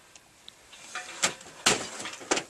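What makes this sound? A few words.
metal clinking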